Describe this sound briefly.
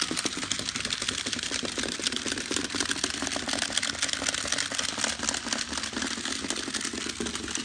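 Battery-powered Chubby Puppies toy dogs waddling across a tile floor: small motors whirring steadily with a fast, dense clicking from the moving plastic legs and gears.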